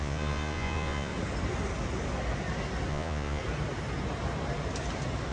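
Busy city street ambience: steady traffic noise with a low rumble, and passers-by talking in the background.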